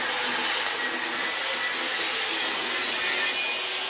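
A machine running steadily: an even whirring hiss with a faint hum under it.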